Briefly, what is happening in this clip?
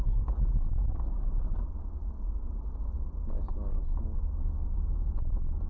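Vehicle driving on a snow-covered dirt track, heard from inside through a dashcam microphone.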